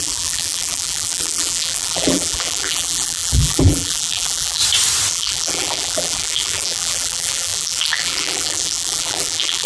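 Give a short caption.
Breaded porcini pieces frying in hot oil in a pan.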